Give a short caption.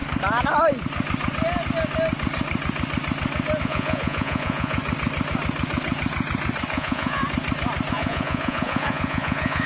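Kubota walking tractor's single-cylinder diesel engine running steadily with an even firing beat, its cage wheels churning in deep paddy mud where the tractor is stuck.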